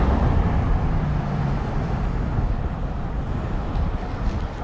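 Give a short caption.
Downtown street traffic noise heard from a moving bicycle: a steady wash of passing vehicles over a continuous low rumble.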